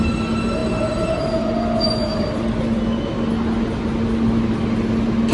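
New York City subway R160B car with Alstom propulsion running between stations: steady rail rumble with a constant hum, a brief wheel squeal that rises and falls about a second in, and a single sharp clack near the end.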